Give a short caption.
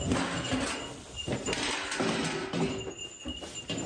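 Feed handling at a metal grain bin: knocks and rattles of a plastic scoop and grain against the can, mixed with footsteps on straw bedding.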